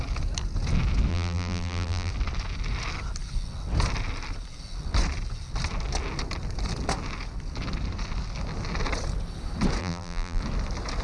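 Downhill mountain bike riding fast down a dirt forest trail: wind rushing over the camera microphone, tyres rumbling on dirt and loose stones, and the bike rattling and knocking over bumps many times.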